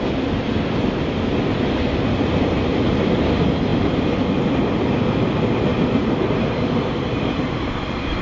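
Steady rumble of a freight train's wagons rolling over a concrete bridge as the tail of the train passes and moves away.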